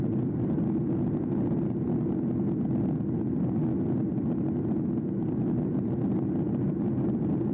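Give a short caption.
Steady low drone inside the cabin of a Boeing 737-800 in flight: the CFM56-7 engines and the air rushing past the fuselage, loud and even throughout.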